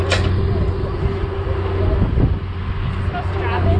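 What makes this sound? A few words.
motor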